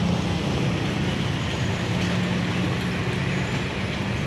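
Diesel locomotive of an arriving passenger train running at a distance: a low steady engine hum over a steady outdoor noise.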